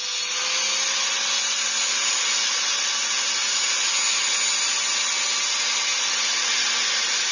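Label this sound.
angle grinder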